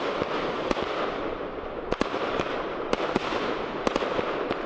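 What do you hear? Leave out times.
Fireworks display: a dense, continuous crackle with many sharp bangs as batteries and shells fire and burst.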